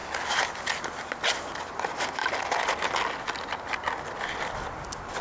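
Irregular handling noises: sharp clicks, taps and rustles, thickest in the first half, as a smudge shell and other ceremonial items are picked up and handled.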